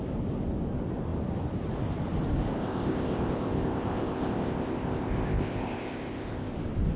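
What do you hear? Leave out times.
Atlantic surf breaking close by and washing up the sand, swelling and easing as each wave comes in. Wind buffets the microphone underneath.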